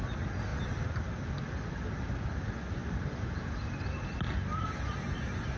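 Steady low rumble of wind on the microphone, with one sharp slap about four seconds in: a volleyball being struck by a player's hand or arm on the sand court.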